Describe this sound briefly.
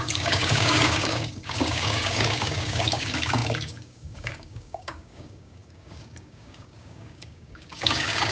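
Water-soaked soft sponges squeezed and pressed in a stainless steel sink.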